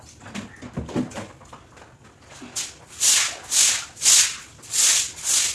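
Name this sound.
broom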